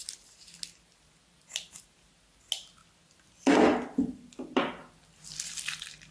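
Slime squelching as it is squeezed out of a plastic piping bag onto wet slime in a tray: one loud squish a little under three and a half seconds in, then two smaller ones, with faint crinkles and ticks of the plastic bag before and after.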